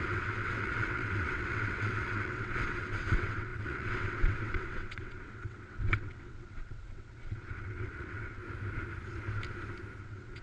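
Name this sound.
skiing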